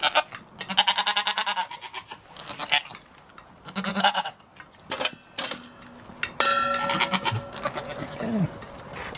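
Goats bleating several times: quavering, pitched calls, each lasting under a second, with a longer one about six and a half seconds in and a short falling call near the end.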